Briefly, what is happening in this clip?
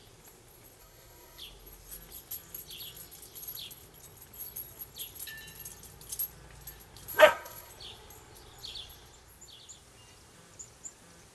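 Scattered short, high bird chirps.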